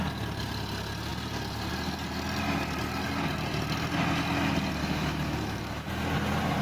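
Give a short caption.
Sonalika DI-50 RX tractor's diesel engine running steadily while it drives a rotary tiller through flooded paddy mud.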